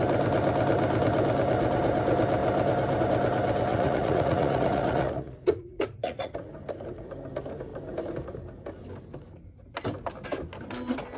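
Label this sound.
sewing machine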